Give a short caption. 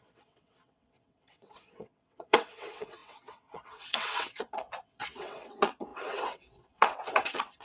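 Stiff cardstock being folded along its score lines and pressed flat by hand on a cutting mat: irregular bursts of paper rustling and sliding.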